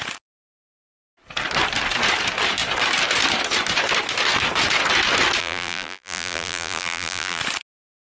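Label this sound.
paper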